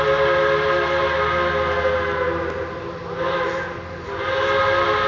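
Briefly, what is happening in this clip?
Whistle of Central Railroad of New Jersey steam locomotive No. 113 blowing a long blast of several notes at once.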